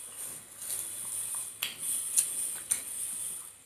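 Close-up eating sounds: soft chewing of food wrapped in dried seaweed, with a few sharp crunches in the second half, over a steady faint hiss.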